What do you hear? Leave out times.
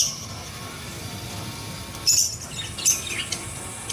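A few short high-pitched chirps or squeaks over a low steady background.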